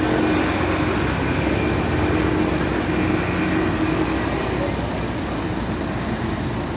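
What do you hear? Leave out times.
City street ambience with road traffic on wet streets: a steady wash of vehicle noise.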